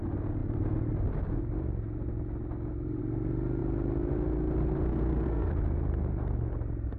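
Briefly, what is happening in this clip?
Honda NC700's parallel-twin engine running under varying throttle as the motorcycle rides a rough gravel track, with stones clattering under the tyres.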